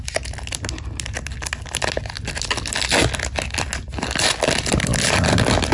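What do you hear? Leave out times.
Foil wrapper of a Pokémon trading-card booster pack being torn open by hand: irregular crinkling and tearing.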